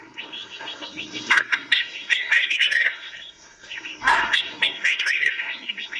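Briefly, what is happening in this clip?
Many caged birds in an aviary chirping and calling together: a dense, overlapping chorus of quick high chirps and trills, with a couple of brief lulls.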